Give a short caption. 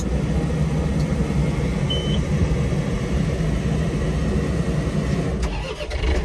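A John Deere 4052R tractor's three-cylinder diesel engine is started.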